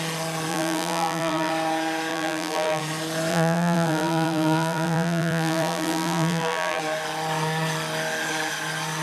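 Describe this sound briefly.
Tornador pneumatic cleaning gun running on compressed air: a steady hiss.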